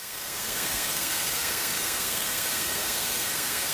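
Steady radio static hiss between ATC transmissions, fading in over about the first second, with two faint steady high tones under it.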